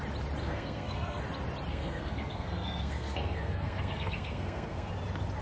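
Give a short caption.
Open-air ambience: birds chirping and calling faintly.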